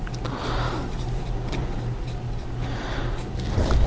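Soft, scratchy strokes of a small paintbrush dabbing acrylic paint onto the edge of a small stretched canvas, over a steady low hum. A louder low bump about three and a half seconds in as the canvas is handled and turned.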